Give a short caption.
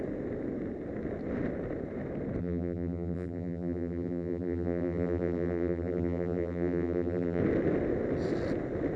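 Longboard wheels rolling on asphalt with wind on the microphone: a steady low rumble that grows gradually louder as the board picks up speed downhill, with a few faint ticks.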